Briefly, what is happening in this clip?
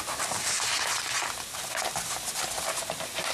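Handling noise of a vinyl LP and its sleeve: rustling and light scraping with scattered small clicks and knocks as the record is moved about.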